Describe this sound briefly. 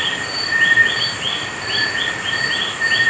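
Nocturnal insect chorus, crickets among them, layering several calls.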